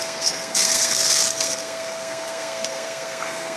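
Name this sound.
electrical hum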